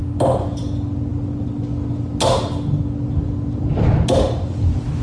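Three steel-tip darts thudding one after another into a steel-tip dartboard, about two seconds apart.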